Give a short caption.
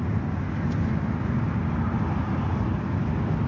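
Steady road and engine noise heard inside the cab of a vehicle driving at motorway speed, a low rumble that holds even throughout.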